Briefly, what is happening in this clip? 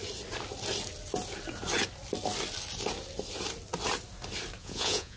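Slotted spatula stirring peanuts through thick, sticky melted jaggery in a metal pot.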